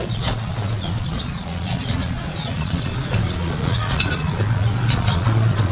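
A few sharp clinks of a metal spoon against a ceramic noodle bowl, about halfway through and twice more later, over faint bird chirps and a low steady hum.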